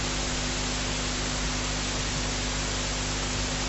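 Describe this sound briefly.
Steady hiss with a low electrical hum underneath, unchanging throughout: the background noise of the microphone and sound system while no one speaks.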